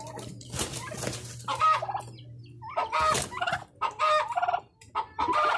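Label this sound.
rooster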